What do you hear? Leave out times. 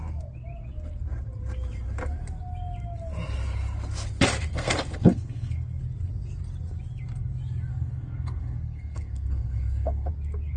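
Metal clinks and knocks as a motorcycle's stator cover is worked loose and pulled off the engine case by hand.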